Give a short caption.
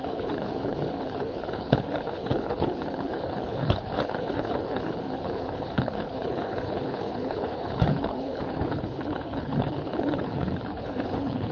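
Battery-powered Plarail toy train running along plastic track, heard from a camera riding on it: a steady whir from the motor and gears.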